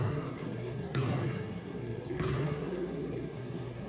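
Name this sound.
basketball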